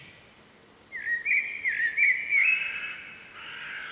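A bird singing: a brief note at the start, then a run of short warbling, whistled phrases from about a second in, trailing off near the end.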